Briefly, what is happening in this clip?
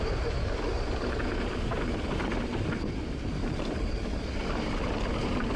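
Mountain bike ridden fast down a dirt trail, heard from a camera on the bike or rider: wind buffeting the microphone over tyre noise on the dirt, with frequent small clicks and rattles from the bike over bumps.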